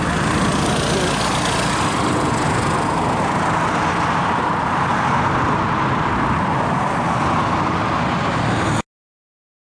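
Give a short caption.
Vespa 946 RED scooter's single-cylinder engine running as it rides around carrying two people, under a heavy low rumble.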